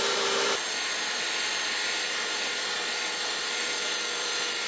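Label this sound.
belt file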